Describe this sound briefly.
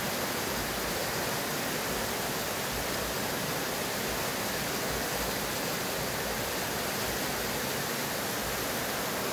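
Waterfall water rushing and splashing steadily down stepped rock terraces.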